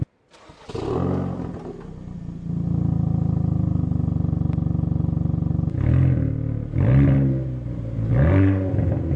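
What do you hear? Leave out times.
2019 Hyundai i30 N Fastback's 2.0-litre turbocharged four-cylinder through its stock exhaust.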